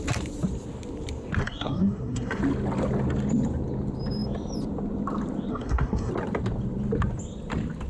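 Scattered knocks and clicks of fishing gear being handled in a small boat, with a faint low hum that comes in about one and a half seconds in and fades near the end.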